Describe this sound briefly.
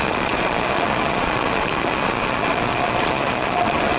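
Steady, even outdoor background hiss with a few faint ticks.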